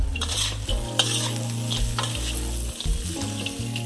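Metal spatula scraping and clinking around a steel wok, stirring raisins, cashews and fried onions while the hot ghee and oil sizzle. Sharp scrapes come every half second or so.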